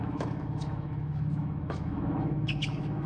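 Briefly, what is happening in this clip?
Tennis ball struck by rackets and bouncing on a hard court during a backhand rally.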